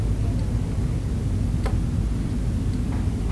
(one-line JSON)
{"title": "白坑村, Huxi Township - Small fishing port", "date": "2014-10-21 16:12:00", "description": "Small fishing port, Aircraft flying through\nZoom H2n MS+XY", "latitude": "23.59", "longitude": "119.66", "altitude": "5", "timezone": "Asia/Taipei"}